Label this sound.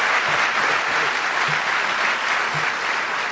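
audience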